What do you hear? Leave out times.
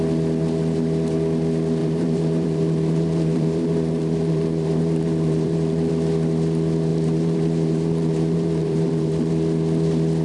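Boat's outboard motor running at a steady speed, with an even drone that holds one pitch throughout.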